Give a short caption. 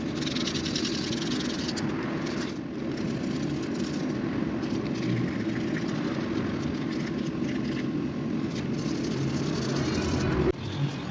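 A steady, motor-like hum runs throughout, with short spells of sandpaper rubbing on a wooden hammer handle.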